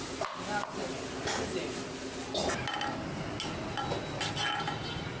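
Metal ladle knocking and clinking against a large aluminium cooking pot as cooked rice is spread in a layer, a scatter of sharp clinks over a steady low background noise.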